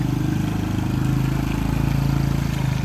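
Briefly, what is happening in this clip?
Small step-through motorbike engine running at idle.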